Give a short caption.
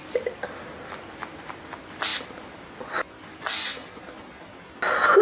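Pump of an Urban Decay All Nighter makeup setting spray bottle being worked: a few soft clicks.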